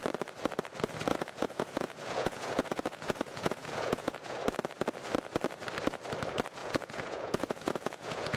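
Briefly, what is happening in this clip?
Fireworks barrage.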